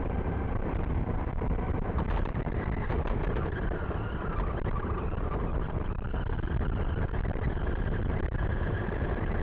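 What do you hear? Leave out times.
Radio-controlled car driving, heard from a camera mounted on it: a high motor and gear whine that rises and falls with speed over a loud, rough rumble of its tyres on pavement.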